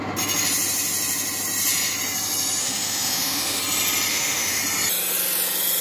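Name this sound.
bench grinder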